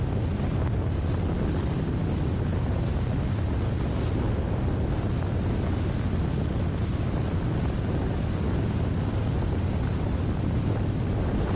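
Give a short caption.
Wind rushing over the microphone at expressway speed, with the Harley-Davidson Sportster XL1200R's air-cooled V-twin engine running steadily underneath at an even pace.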